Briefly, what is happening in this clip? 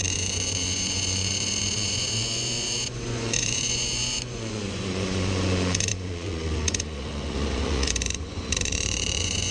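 IAME X30 Super 175 cc two-stroke shifter kart engine racing flat out. Its note climbs and falls again and again as it changes gear and slows for corners, with brief cuts in the sound.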